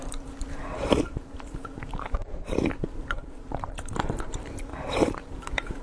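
Close-up eating sounds of a person taking spoonfuls of thick lotus root starch paste: a longer slurp about every two seconds, with soft chewing and small clicks of the wooden spoon against the glass mug in between.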